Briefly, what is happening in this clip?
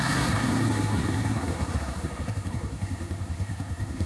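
ATV (quad bike) engine running hard as it drives through a shallow river, with water spray hissing off the wheels.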